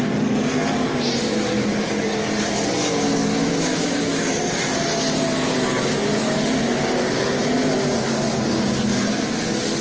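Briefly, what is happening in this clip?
Several 410 sprint cars' V8 engines running around the dirt track, their engine notes continually rising and falling.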